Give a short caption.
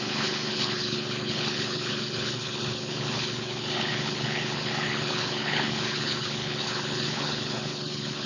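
High-pressure water jet from a hand-held hose nozzle spraying onto rock and gravel: a loud, steady hiss.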